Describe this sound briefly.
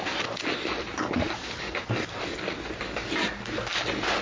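Close-up chewing and crunching of rice cakes topped with banana slices: irregular, quiet crisp crunches scattered throughout.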